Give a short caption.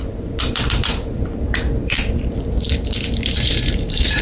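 Small plastic pot with a snap-on lid being handled: sharp plastic clicks of the lid opening and closing, and tiny plastic beads rattling and spilling.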